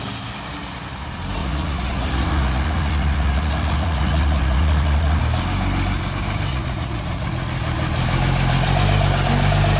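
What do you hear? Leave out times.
Diesel dump truck engines running.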